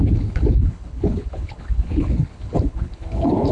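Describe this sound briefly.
Small waves lapping and slapping against the hull of a fishing boat, with irregular low knocks and wind buffeting the microphone.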